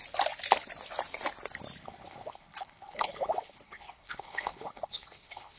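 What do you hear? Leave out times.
A hand sloshing and rummaging in a basin of thick muddy water, making many small irregular splashes and drips.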